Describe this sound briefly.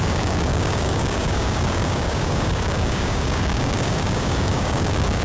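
Motorcycle riding at highway speed: loud, steady wind rush over the bike-mounted camera's microphone, mixed with the low drone of the engine.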